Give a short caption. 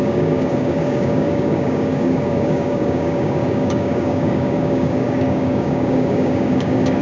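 Steady drone of a John Deere S790 combine's 543 hp engine and machinery, heard inside the cab, with a constant hum.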